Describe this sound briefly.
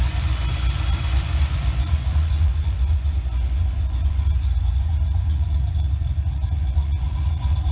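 Fox Body Mustang's 302 cu in (5.0 L) small-block Ford V8 idling steadily.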